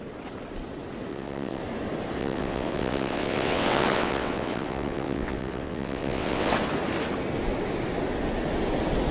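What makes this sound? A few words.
ocean waves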